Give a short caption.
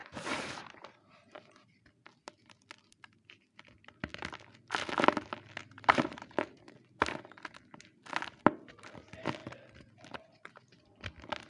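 Gym chalk blocks being crushed and crumbled by hand in a tub of loose chalk powder: irregular crunches, some sharp and loud, with softer crumbling and rustling of the powder between them.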